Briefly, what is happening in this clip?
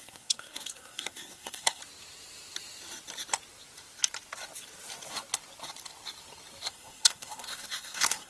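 Irregular small metal clicks and light scraping of fingers fitting the vacuum advance unit's hooked link rod onto the breaker plate inside a Ducellier distributor.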